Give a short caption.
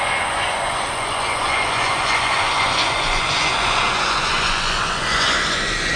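Airbus A320neo airliner on final approach.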